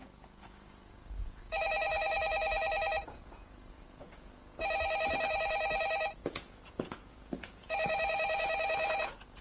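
Corded landline telephone ringing three times, each ring a trilling tone about a second and a half long, with pauses of about the same length between rings.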